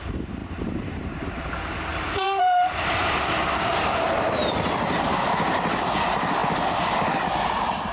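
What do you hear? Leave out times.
Diesel-hauled passenger train of Corail coaches.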